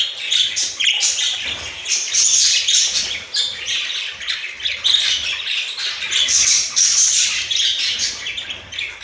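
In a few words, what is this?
budgerigar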